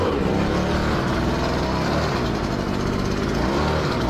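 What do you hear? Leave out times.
An engine running steadily, its pitch slowly wavering up and down.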